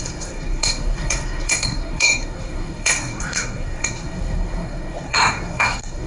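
Metal spoon clinking and scraping against the bowls as chopped coriander is pushed from one bowl into a stainless steel bowl: a string of sharp clinks, the loudest two about five seconds in.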